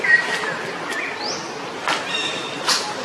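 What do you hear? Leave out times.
Short high chirping and whistling animal calls, some of them rising in pitch.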